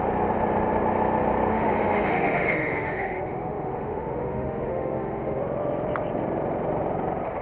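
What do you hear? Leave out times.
Go-kart's small petrol engine heard from on board, running hard with its pitch dropping and rising again through the corners.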